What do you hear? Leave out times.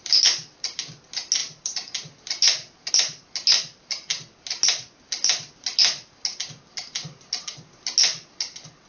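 Turquaz speargun camera mount's locking mechanism being snapped open and shut again and again by hand.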